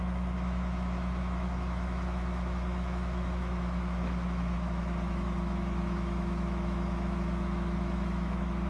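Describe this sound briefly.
A boat crane's engine running steadily at one constant speed, a loud even drone with no revving.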